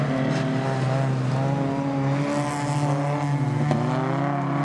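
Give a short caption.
Several bilcross race cars' engines revving hard on a gravel track, their notes rising and falling over one another as they race through the corners.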